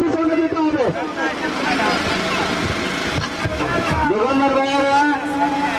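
A person's voice holding long, drawn-out notes, sliding in pitch between them.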